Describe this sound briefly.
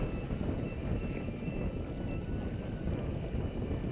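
Wind buffeting the microphone on a sailboat under way, with water rushing along the hull, a steady rumble throughout.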